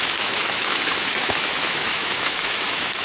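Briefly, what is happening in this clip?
A steady rain shower falling on rainforest foliage.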